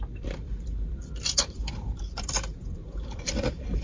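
Close-up chewing, with a few short crunches and mouth clicks spread through, as a tortilla chip is eaten.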